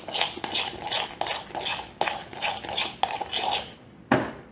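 Metal spoon stirring thick, foamy slime in a glass bowl, the spoon clinking and scraping against the glass about three times a second. One last stroke comes just after four seconds in, then the sound cuts off suddenly.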